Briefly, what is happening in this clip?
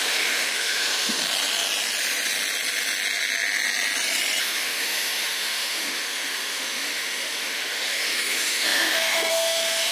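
Angle grinder with a rubber-backed abrasive disc sanding down the weld on a cast aluminium wheel rim: a steady motor whine under the hiss of the disc rubbing the metal.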